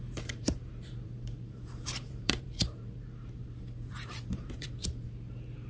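Tarot cards being flipped through by hand, each card slid off the front of the deck and tucked behind with a faint, crisp flick; about ten flicks, irregularly spaced.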